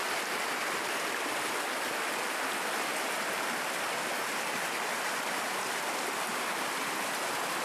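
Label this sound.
stream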